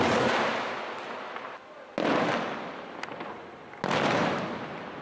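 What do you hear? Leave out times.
Maltese festa aerial firework shells bursting overhead.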